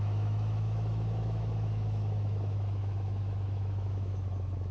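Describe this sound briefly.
Cessna 150's four-cylinder Continental O-200 engine and propeller running with a steady drone.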